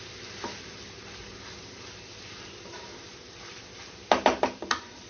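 Grated raw mango frying in a pan with a faint steady sizzle as a spatula stirs it. About three-quarters of the way through, the spatula gives a quick cluster of four or five sharp knocks and scrapes against the pan.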